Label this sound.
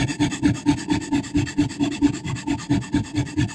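sharpening stone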